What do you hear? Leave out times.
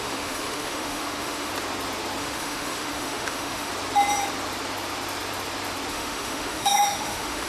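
A steady background hiss, with a few brief, light metallic clinks that ring for a moment.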